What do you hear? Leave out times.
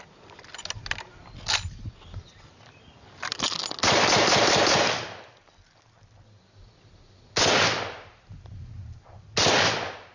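SKS-45 semi-automatic rifle (7.62×39 mm) firing.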